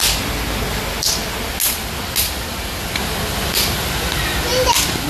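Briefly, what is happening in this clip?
About a dozen short, sharp clicks or snaps at irregular intervals over a low steady outdoor background.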